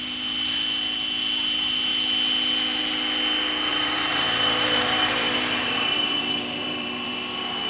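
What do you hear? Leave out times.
Electric-powered radio-controlled scale Hughes 500 helicopter with Raptor mechanics in flight.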